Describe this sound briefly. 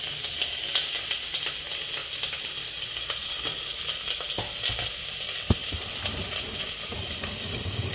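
Sliced onions frying in hot vegetable oil in a stainless steel pot: a steady sizzle, broken by short clicks and knocks as the onions are tipped in and stirred with a metal spoon.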